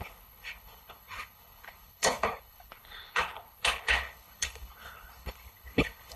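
Small socket screwdriver loosening the 4BA nuts that hold a Dualit toaster's heating elements: irregular metallic clicks and scraping, with a handful of louder clicks around the middle.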